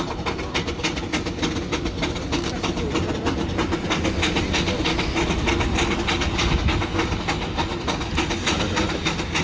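Aveling & Porter steam rollers chuffing as they climb a steep hill under load: a fast, even beat of steam exhaust from the chimneys, growing louder near the end as they approach.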